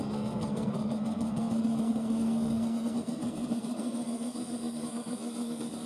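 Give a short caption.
Super stock diesel 4x4 pulling truck at full throttle, dragging a weight-transfer sled.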